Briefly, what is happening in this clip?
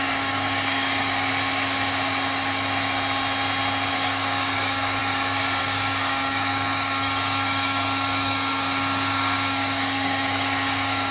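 Hot air gun running steadily, its fan motor whirring and blowing hot air onto a freshly painted van panel.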